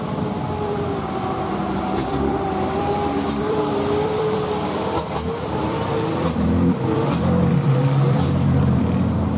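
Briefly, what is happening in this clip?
Road traffic passing: a loaded light truck's engine pulling past, its pitch rising and falling, among cars and motorbikes going by.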